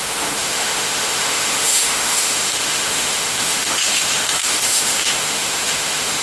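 Mostly near silence, with a quick cluster of light clicks and crackles about four to five seconds in as the battery lead and its locking-pliers clamp are worked against the starter motor on test; the starter does not spin.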